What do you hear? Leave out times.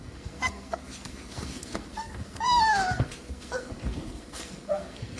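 Four-week-old puppies whimpering: a few short whines and yips.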